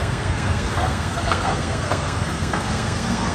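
Outdoor street ambience: a steady low rumble with faint, distant voices of people nearby.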